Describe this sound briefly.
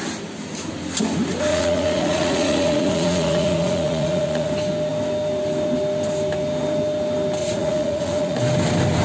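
Automatic paint tinting machine dispensing colorants into a can of base paint.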